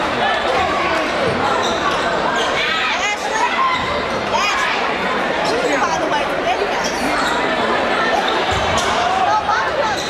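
Basketball dribbled on a hardwood gym floor, with players and spectators calling out and talking over it in a large gymnasium.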